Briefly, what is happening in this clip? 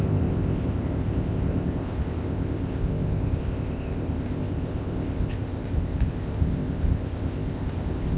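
An engine running steadily with a low hum, with wind on the microphone.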